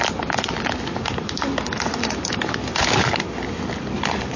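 Tight plastic packaging crinkling and crackling as fingers squeeze and pry at it to get it open, with one louder crackle about three seconds in.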